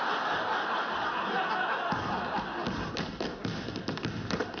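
Studio audience laughing, loud at first and slowly dying away. In the second half, a basketball is dribbled on a wooden gym floor: several irregular thuds.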